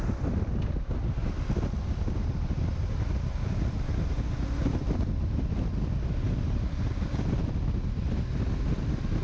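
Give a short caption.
Heavy wind rumble on the microphone of a moving motorcycle, with the BMW R1150GS's air-cooled boxer twin running underneath.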